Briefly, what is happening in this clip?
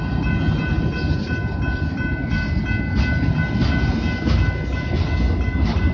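Empty double-stack intermodal well cars of a freight train rolling past: a loud, steady rumble and clatter of steel wheels on the rails, with a steady high ringing tone running through it.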